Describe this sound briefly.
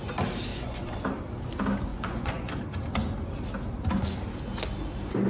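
Scattered light clicks and rustles of cables being handled and a cable plug being fitted into a port on a converter box.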